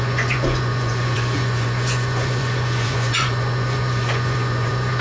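A steady low hum with a few light clinks and taps of cutlery and dishes, scattered a second or so apart.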